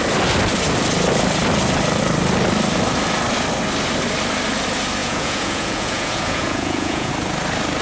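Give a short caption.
Airbus H145 (EC145 T2) twin-turbine rescue helicopter lifting off and hovering: steady rotor noise with a high, constant whine.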